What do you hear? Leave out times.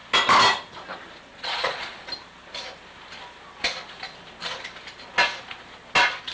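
Metal tongs clinking and scraping against a stainless-steel mixing bowl as romaine and croutons are tossed.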